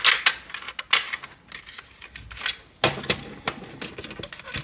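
Plastic clicks and knocks as the body of a OO gauge model railway coach is pressed and worked back onto its chassis by hand. A few sharp clicks come in the first second, then a quieter spell, then lighter clicks and handling noise from about three seconds in.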